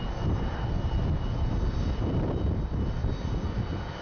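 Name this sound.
jet engine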